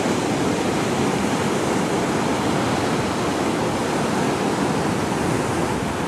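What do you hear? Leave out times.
Ocean surf in a steady rushing wash of breaking waves, with wind on the microphone.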